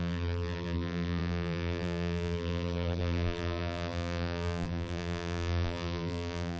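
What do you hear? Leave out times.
2022 Yamaha XSR900's inline three-cylinder engine through its stock exhaust, heard from a rear-mounted camera while riding. It fades in, runs at a steady pitch.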